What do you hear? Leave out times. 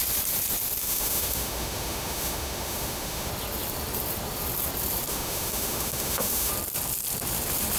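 Hens dust-bathing.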